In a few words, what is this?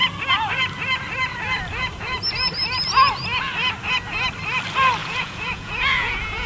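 gull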